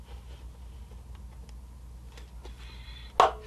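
A hobby knife with a No. 11 blade pressed straight down through a plastic quarter-round strip: a few faint ticks, then one sharp snap near the end as the blade cuts through.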